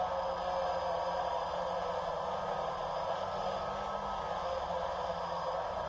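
Camera drone's motors and propellers whirring steadily, picked up close by the camera's own microphone.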